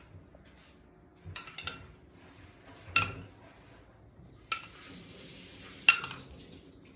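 Metal kitchenware clinking and knocking: a handful of separate sharp clinks, with a short stretch of hiss in the middle.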